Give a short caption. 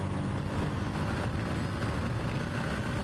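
Yamaha MT-15's single-cylinder engine running steadily under way, with wind noise over the helmet microphone.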